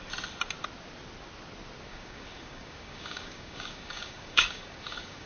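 Scattered faint clicks and ticks: a few just after the start, a run of them from about three seconds in, and one sharper click about four and a half seconds in.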